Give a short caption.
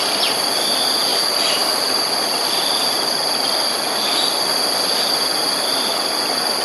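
Insects calling.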